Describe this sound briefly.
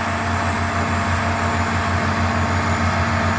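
Diesel engine of a County four-wheel-drive tractor pulling a plough under load, growing steadily louder as it comes closer.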